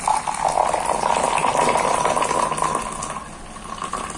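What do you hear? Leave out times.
Qishr, the Yemeni coffee-husk brew, poured quietly in a thin stream from a glass teapot into a ribbed glass cup.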